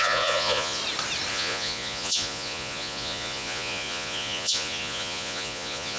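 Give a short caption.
Wild turkey gobbler gobbling.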